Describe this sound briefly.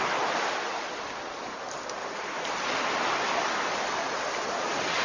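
Sea waves breaking on a sandy beach.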